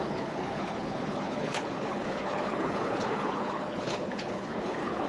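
Steady outdoor background din, with one sharp click about one and a half seconds in and a few fainter ticks after it.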